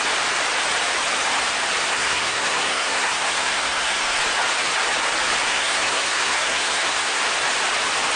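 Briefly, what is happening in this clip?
Steady, even rain.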